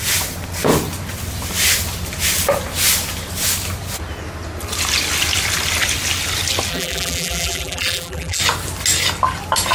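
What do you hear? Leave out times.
Kitchen handling sounds: a run of sharp clinks and knocks of pots and utensils.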